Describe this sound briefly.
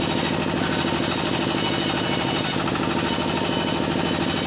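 Sawmill saw ripping small mahogany boards into battens: the motor runs on steadily while the blade hisses through the wood, with short breaks in the cutting sound between one pass and the next.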